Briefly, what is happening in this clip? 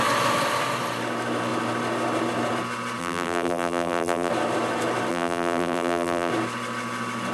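A few clicks and knocks as a metal lathe's gear levers are set.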